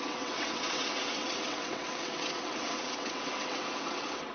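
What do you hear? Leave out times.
A banh xeo crêpe frying in oil in a nonstick skillet, a steady sizzle with a few scrapes and taps of a plastic spatula as it is folded.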